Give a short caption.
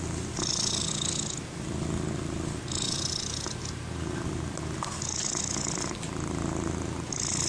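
Domestic cat purring steadily close to the microphone.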